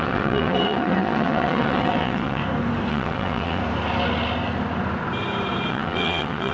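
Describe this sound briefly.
Busy city road traffic running steadily, with vehicle horns honking several times.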